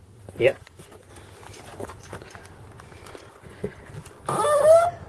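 Car door hinges creaking as the door swings open: a short squealing, slightly rising creak near the end. It follows a few soft clicks and rustles from the glove box.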